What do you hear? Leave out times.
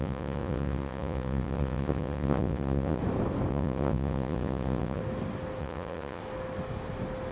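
Wind buffeting the microphone over a steady low rumble.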